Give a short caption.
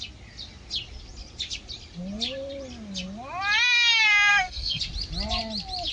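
Two ginger feral cats in a fight standoff, yowling in long calls that rise and fall in pitch.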